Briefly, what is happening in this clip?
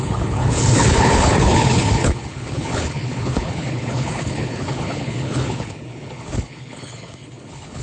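A freight train hauled by a JR Freight EH200 electric locomotive passing.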